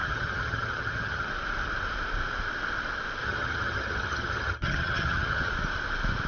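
Fast, shallow river water rushing over stones, a steady noisy wash, with wind rumbling on the microphone. The sound breaks off briefly about four and a half seconds in and changes abruptly near the end.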